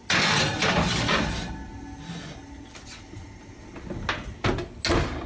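Ceramic baking dish going onto a metal oven rack with a clatter that dies away over a second or so, then a few small clicks and the oven door banging shut near the end.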